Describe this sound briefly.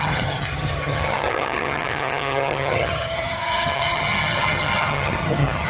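Spektrum Goblin 700 electric RC helicopter flying aerobatics: its rotor and electric motor, held by the governor at a steady headspeed of 2100 RPM, hum at a constant pitch.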